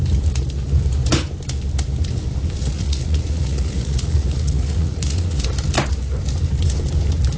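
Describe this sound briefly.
Wood fire of split logs burning.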